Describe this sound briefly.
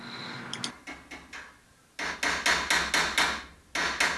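Rapid light hammer taps against a dolly on the steel sheet metal around a Triumph TR250's headlight opening, working a sucked-in curve back out flat.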